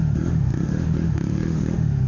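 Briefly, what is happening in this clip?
Single-cylinder motorcycle running loudly through an aftermarket stainless 969 Xtreme exhaust.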